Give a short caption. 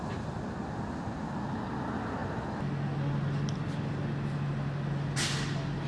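Steady outdoor traffic-like rumble.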